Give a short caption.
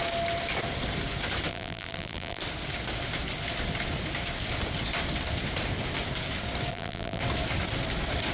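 Hail falling with heavy rain: a dense steady hiss of rain with many sharp ticks of small hailstones striking.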